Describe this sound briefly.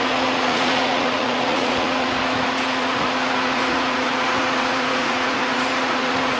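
Steady fan-like whir with a constant low humming tone.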